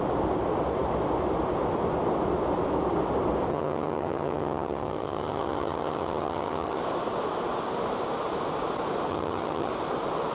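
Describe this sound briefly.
Steady rush of water from small waterfalls and cascades on a mountain stream.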